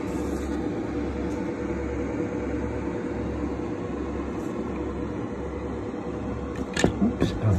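Steady background hum of a running appliance or room machinery, with a faint constant tone. A few brief handling rustles and clicks sound near the end.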